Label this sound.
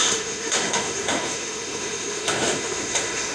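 cookware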